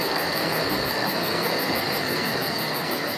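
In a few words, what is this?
crickets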